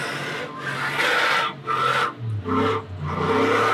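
Ford F-150 pickup stuck in soft sand: the engine runs under throttle while the tyres spin and churn the sand, a coarse rasping hiss that comes in repeated surges, stronger from about a second in.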